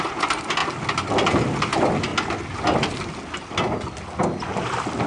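A de Havilland Beaver floatplane's radial engine winding down after shutdown: a quick run of clicks and chuffs that slows and thins out as the propeller coasts to a stop.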